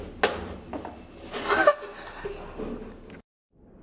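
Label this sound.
knocks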